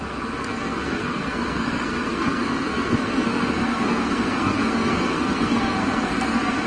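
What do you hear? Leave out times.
Mainstays plastic electric kettle heating water toward the boil, a steady rumbling hiss that grows gradually louder as the water heats.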